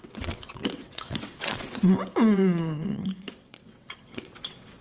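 Crunching and chewing of shelled barbecue pistachios, with a drawn-out hummed 'mmm' falling in pitch about two seconds in.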